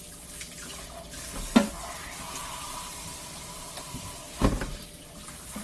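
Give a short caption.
Kitchen tap running into a sink while things are washed, with a few sharp knocks and clatters against the sink and counter.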